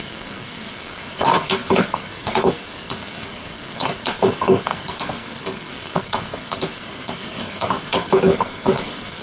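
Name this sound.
computer mouse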